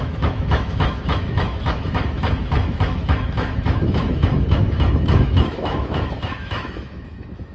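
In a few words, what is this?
hydraulic breaker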